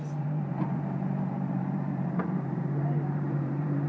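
Mini excavator's engine running steadily at one low pitch, with a couple of faint clicks.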